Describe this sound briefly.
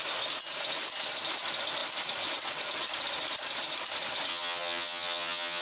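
Automatic incense-stick making machine running: a steady, fast mechanical clatter that goes on without a break.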